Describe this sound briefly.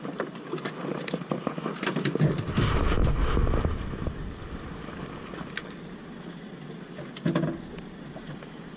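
A fish being unhooked on a boat deck: scraping and clicking against a steady low rumble.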